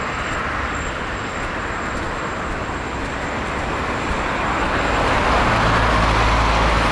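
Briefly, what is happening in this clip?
Street traffic: cars passing one after another, each swelling and fading away, three clear passes, over a steady hum of traffic.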